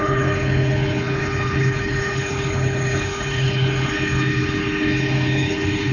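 ATC CNC router's spindle running steadily, with a constant whine, while its cutter mills a groove into a wooden door panel, over the rush of the spindle's dust extraction.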